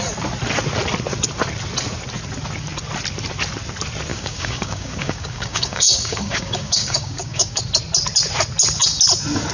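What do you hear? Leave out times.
A newborn macaque screaming in distress in a rapid string of shrill, rising and falling squeals while its mother grips and pulls it about on the ground.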